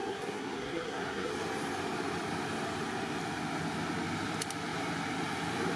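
Off-road trophy buggy engines running steadily, a continuous even drone with no revving.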